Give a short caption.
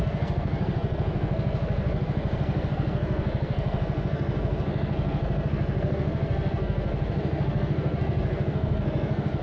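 A motor vehicle's engine running steadily at an even speed.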